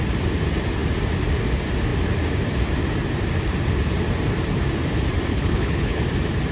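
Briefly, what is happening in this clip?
Tahquamenon Falls' Upper Falls: a broad sheet of river water pouring over the ledge, making a steady, unbroken rushing noise heaviest in the low end.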